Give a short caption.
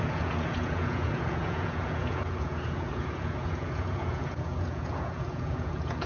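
Water simmering in a steel pot on the stove: a steady bubbling hiss over a low rumble.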